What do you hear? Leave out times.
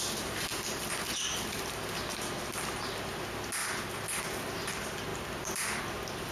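Pet parrots making short, scattered chirps and clicks, about seven in all, over a steady low hum.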